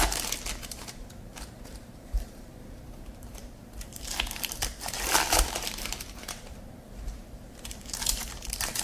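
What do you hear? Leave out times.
Foil wrappers of Topps Chrome baseball card packs being torn open and crinkled by hand, with the cards slid out and handled.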